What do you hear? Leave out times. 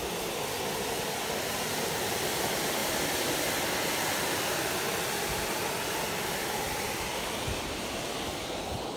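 Volcanic fumarole venting steam and gas under pressure, a steady jet-like roar.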